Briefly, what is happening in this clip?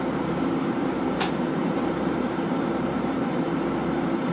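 Diesel engine of a KiHa 40 railcar heard from the seat directly above it, running steadily.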